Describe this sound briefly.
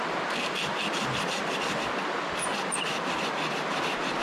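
Steady rush of running river water.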